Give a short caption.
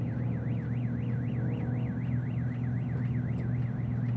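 Drift cars' engines revving up and down as they slide.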